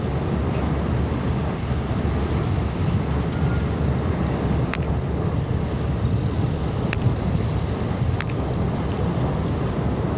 The Mystic Sound
A constant sound from somewhere on the roof, it sounds like dried peas running through a plastic pipe. Its impossible to derive its source.
Stockholm urban area, Sweden, 17 July 2011, 14:39